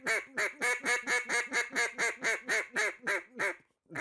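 Duck Commander Camo Max, an ABS plastic duck call, blown in a fast run of raspy quacks, each dropping in pitch. The run slows and fades after about three seconds, and a single quack follows near the end.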